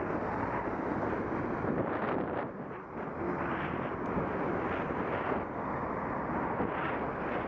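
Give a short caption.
Wind buffeting the microphone of a camera on a moving bicycle, a steady rushing noise with road rumble underneath and a few short knocks from bumps in the road surface.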